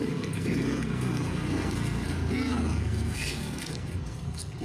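Puppies growling as they play-fight, loudest about two and a half seconds in, with paws scrabbling on the cardboard box.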